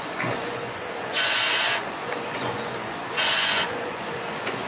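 Brake fluid and air being forced out through the bleeder hose into the catch bottle as the brake pedal is pumped: three short hissing rushes, about two seconds apart.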